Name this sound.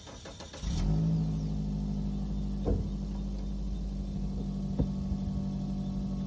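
truck engine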